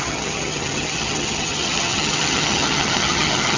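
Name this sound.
ambient noise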